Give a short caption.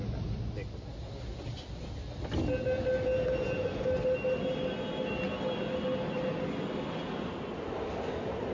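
Metro train running, heard from inside the carriage as a steady low rumble.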